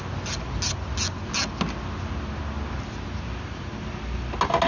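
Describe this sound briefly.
Ratchet wrench backing out a 13 mm radiator mounting bolt.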